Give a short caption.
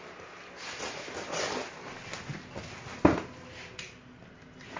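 Plastic wrap and packing tape being cut and torn off a cardboard box, with irregular crinkling, crackling and ripping of plastic, tape and paper.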